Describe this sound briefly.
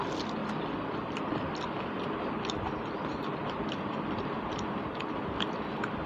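Close-miked chewing and mouth sounds of a person eating rice and curry by hand, with many small wet clicks scattered throughout. Fingers mixing soft rice on a plate, over a steady background hiss.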